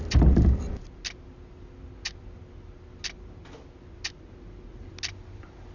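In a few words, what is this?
clock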